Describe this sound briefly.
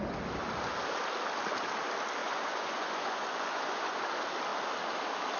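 A shallow river running steadily over stones.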